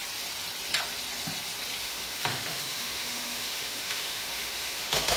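Gnocchi with porcini and clams sizzling steadily in a frying pan on a gas hob. There are a few light knocks, then a short clatter of utensils near the end.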